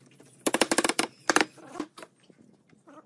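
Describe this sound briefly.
Wooden mallet tapping wooden diamond-shaped pieces down into a glued cube-pattern parquetry panel: wood-on-wood knocks in about ten bursts of quick strikes, with short pauses between.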